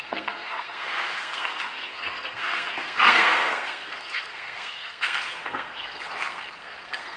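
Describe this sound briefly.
Early-morning outdoor ambience in the bush: a dense chorus of small birds and insects chirping, with a faint high pip repeating at an even pace.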